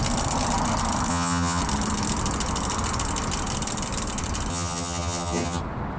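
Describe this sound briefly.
Bicycles rolling on asphalt, with the rapid ticking of freewheel hubs as the riders coast.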